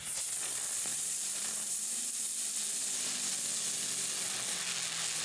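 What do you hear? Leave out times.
Category 1 firework going off: a couple of sharp spits as it catches.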